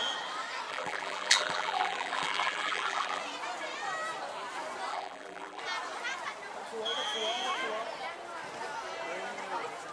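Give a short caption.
Many spectators' voices chattering and calling out at once around an outdoor volleyball court.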